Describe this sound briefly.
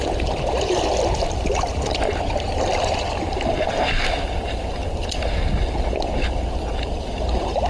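Shallow stream water trickling and gurgling around an inflatable packraft.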